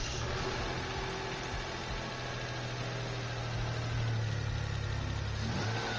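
A Toyota 3.4-litre V6 (5VZ-FE) idling steadily, just after starting, on its first run after a new timing belt and water pump. It sounds really good, a sign the belt timing is right.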